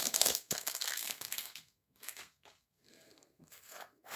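Clear plastic packaging crinkling as a small jar is unwrapped by hand: a dense stretch of crinkling for about the first two seconds, then a few scattered crinkles.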